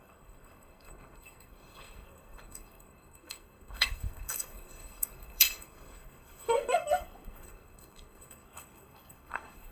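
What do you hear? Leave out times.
People slurping and chewing mouthfuls of spicy instant noodles.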